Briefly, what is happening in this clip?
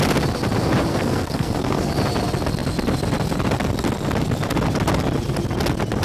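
Loud wind rush and buffeting on the microphone from riding in an open-topped ride vehicle at high speed on a banked track, with the vehicle's running noise underneath.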